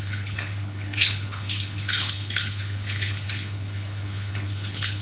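Domestic cat biting and chewing on a dead mouse: irregular small wet crunches and crackles, one sharper crunch about half a second in and a quick cluster about one and a half seconds in, over a steady low electrical hum.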